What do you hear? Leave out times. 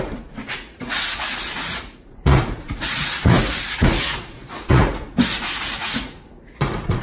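Sandpaper rubbed by hand over a stained wooden cabinet door, scuffing off the old finish so paint will bond.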